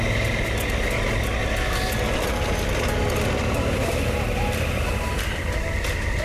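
Adventure motorcycle engine running steadily while riding a gravel forest track, heard from the bike's onboard camera.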